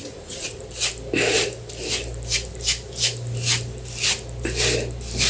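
Hairbrush strokes through short hair, a quick run of soft bristle swishes, about two or three a second.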